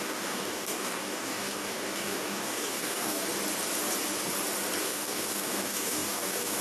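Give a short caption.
Onions and garlic sizzling in hot oil in an aluminium karahi: a steady hiss with a couple of faint ticks.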